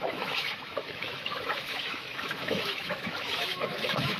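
Shallow floodwater sloshing and splashing around wading legs as an inflatable rescue boat is towed through it.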